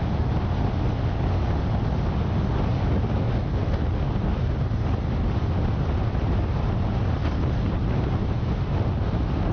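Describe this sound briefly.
Steady wind rush over a bike-mounted action camera at highway speed on a Kawasaki Vulcan 900 V-twin cruiser, with the motorcycle's drone underneath.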